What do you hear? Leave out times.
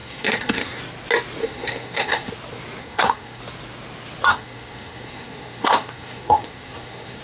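Metal pry tool clicking and scraping against the rim and plastic diffuser lens of an LED downlight as the stuck, glued-in lens is worked loose: scattered sharp taps.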